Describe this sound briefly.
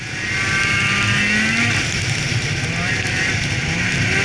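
Polaris snowmobile engine running under throttle on a trail ride.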